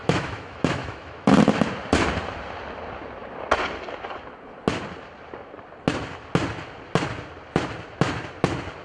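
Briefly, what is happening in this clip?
Daytime aerial fireworks.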